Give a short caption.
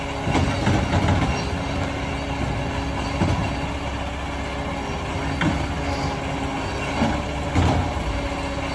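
Peterbilt 520 garbage truck running.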